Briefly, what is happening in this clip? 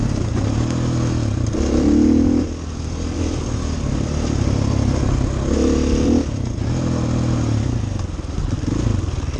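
KTM enduro motorcycle engine under way.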